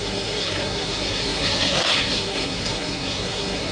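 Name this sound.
hum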